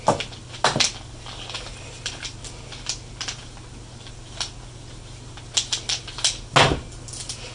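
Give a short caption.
Wooden snake cube puzzle being twisted and folded by hand, its wooden blocks clattering and clicking against each other.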